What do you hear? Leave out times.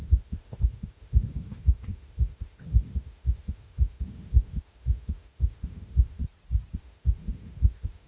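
A person's heart beating very quickly: a fast, even run of low thuds.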